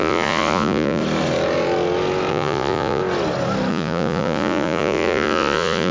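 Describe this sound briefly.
A car's engine revving hard while its rear tyres spin in donuts.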